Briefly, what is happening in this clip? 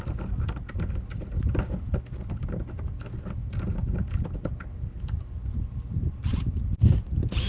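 Electric drill running in four long bursts as its bit bores into a rusty ball peen hammer head held in a vise, the whine sagging in pitch as the bit bites.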